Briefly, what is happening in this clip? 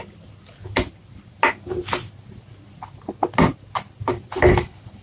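A spatula stirring and lifting cooked biryani rice in a nonstick pot: faint, irregular scrapes and knocks.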